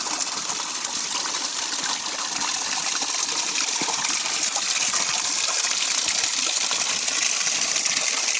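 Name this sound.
water fountain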